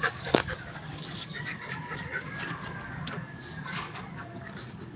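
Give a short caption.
Two dogs playfighting on a concrete lane.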